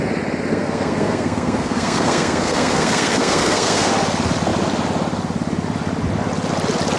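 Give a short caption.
Wind and sea.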